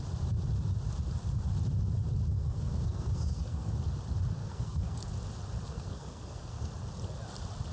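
Wind buffeting the camera microphone: a loud, gusty low rumble.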